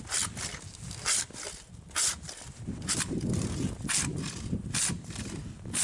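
Hand saw cutting through a snow-covered conifer limb, with rasping strokes about once a second. Through the middle the limb shakes and rustles under the cut.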